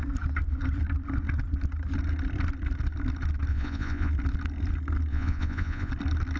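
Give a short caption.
Mountain bike riding down a rough woodland trail, heard from a chest-mounted action camera: a steady wind rumble on the microphone under the hiss of tyres on dirt and leaves, with frequent knocks and rattles as the bike goes over bumps.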